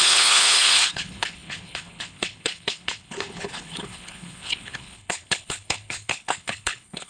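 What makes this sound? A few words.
power tool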